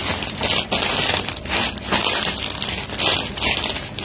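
Irregular crinkling and rustling handling noise, rising and falling in uneven surges.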